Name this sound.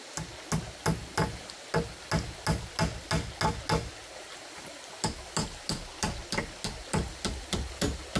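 knocking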